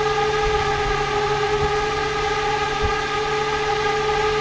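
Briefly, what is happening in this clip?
Homemade radial brushless motor with copper-wound coils, driven by a BLDC controller and spinning a propeller, running with a steady electric whine.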